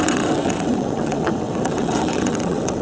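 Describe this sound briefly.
HO-scale brass model steam locomotive and tender running on track: a steady mechanical running noise with scattered small clicks and rattles.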